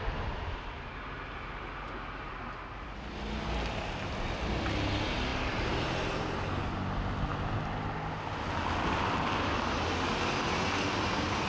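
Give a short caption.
City street traffic.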